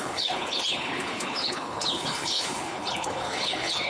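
Birds chirping in short, scattered calls over a faint steady background hiss.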